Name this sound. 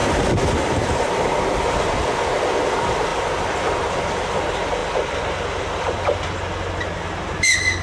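train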